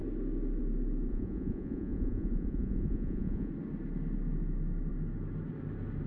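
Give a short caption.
Steady low-pitched hum from a vibrating plate driven for a cymatics display, with a pulsing undertone and a rattling hiss of sand bouncing on the plate as it settles into a new pattern.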